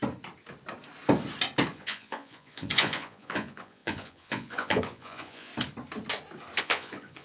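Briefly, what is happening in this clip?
Draw knives shaving wooden roof shingles: irregular scraping strokes of steel blade across wood, one after another at uneven gaps, a few much louder than the rest.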